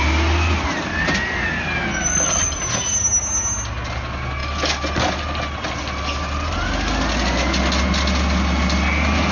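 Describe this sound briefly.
Peterbilt 320 garbage truck's natural-gas engine revving up and down in several long surges to drive the Amrep automated side loader's hydraulic arm as it dumps a cart, with a few sharp clanks from the arm and cart.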